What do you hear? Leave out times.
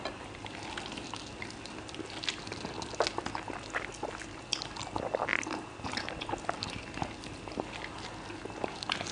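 Two people eating fufu with peanut spinach soup by hand: soft, wet chewing and lip-smacking mouth sounds with scattered small clicks.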